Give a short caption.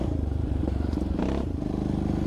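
Sport quad engine revving up and down with the throttle while the quad is ridden along a rough dirt trail, with occasional knocks from the bumps.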